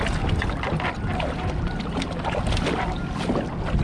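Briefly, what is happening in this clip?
Walleye being landed in a rubber-mesh landing net beside a kayak: irregular water splashing and knocks of the net frame against the kayak.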